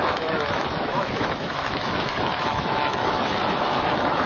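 Westland Sea King helicopters flying low and close, their rotors and turbines making a steady, dense rushing noise.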